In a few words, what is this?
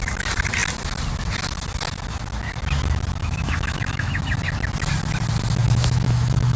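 bird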